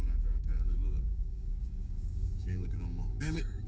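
Steady low rumble of a car's engine and tyres heard inside the cabin while driving, with a man's voice murmuring over it.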